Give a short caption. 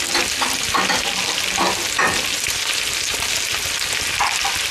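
Small bluefish and horse mackerel frying in oil in a pan over a wood fire.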